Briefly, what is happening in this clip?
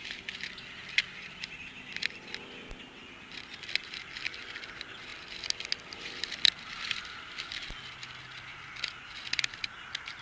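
Sticks and dry grass of a bald eagle's nest crackling and clicking as the eagle shifts on it.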